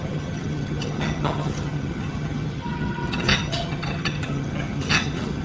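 Knife and fork clinking and scraping against a ceramic plate while cutting food, with a few sharp clinks, the loudest one a little past halfway and another near the end. A steady low rumble runs underneath.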